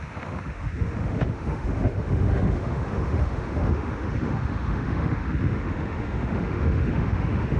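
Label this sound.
wind noise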